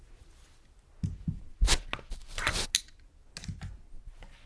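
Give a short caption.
Taurus CT-40 carbine being cleared by hand: a series of about six sharp metallic clacks and snaps as the action is worked.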